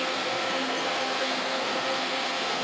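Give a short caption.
Steady droning hum of an idling city bus, with a few unchanging tones running through it.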